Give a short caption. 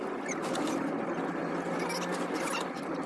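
Car engine running on the move, heard from inside the cabin along with road noise; the engine's pitch holds steady.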